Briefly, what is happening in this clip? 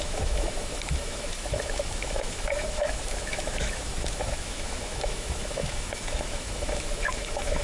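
Muffled underwater noise picked up by a submerged camera: water rushing and bubbling in surges.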